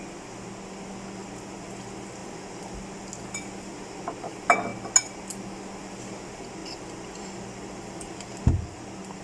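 Kitchen knife clinking and tapping against a ceramic bowl while fruit is cut, with a few sharp clicks about four and a half seconds in and a dull thump near the end, over a steady low hum.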